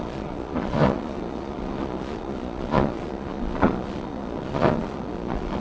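Bare feet thumping on a carpeted floor during high-knee exercise in place, about five dull landings roughly a second apart.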